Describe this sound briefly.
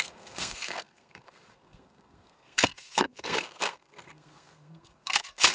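Short-handled shovel digging into sandy, stony soil: repeated sharp chops and scrapes of the metal blade in irregular clusters with short pauses, and shovelfuls of sand thrown onto a heap.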